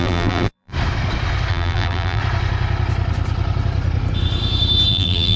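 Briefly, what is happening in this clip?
Royal Enfield Continental GT 650's parallel-twin engine running at a steady cruise under heavy wind rush.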